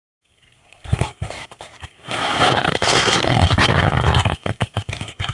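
Charcoal grill with chicken cooking over glowing coals: sharp crackling pops from the fat on the coals, starting about half a second in. In the middle there is a louder, denser stretch of sizzle, and a quick run of sharp pops near the end.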